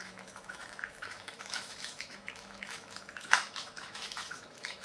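Small plastic bag crinkling and rustling as fingers work inside it, with many light ticks and one sharper click about three and a half seconds in.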